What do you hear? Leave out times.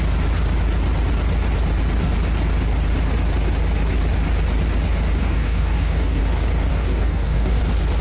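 Small passenger ferry under way: its engine runs at a steady, loud low drone, mixed with the rush of water and wind.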